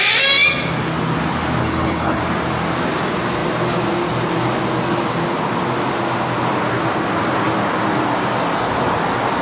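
Steady hum of distant city traffic heard from a high-rise balcony, opening with a brief, loud rushing burst that lasts under a second.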